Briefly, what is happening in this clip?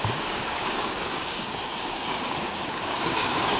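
Small lake waves lapping and washing over flat sandstone ledges at the water's edge.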